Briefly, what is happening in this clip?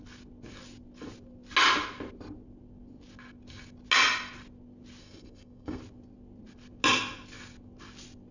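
Metal fork clinking and scraping against a metal pot as vegetables are tossed and mixed.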